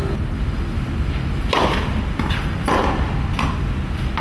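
Tennis ball struck by racket strings on a clay court: two sharp, loud hits about a second apart, with fainter knocks between them and after.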